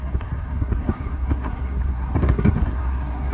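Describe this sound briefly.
BMW M2's turbocharged straight-six running hard at highway speed, its exhaust crackling and popping over a low rumble.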